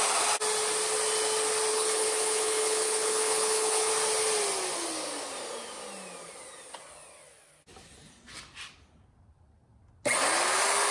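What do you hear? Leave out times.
A few knocks of handling.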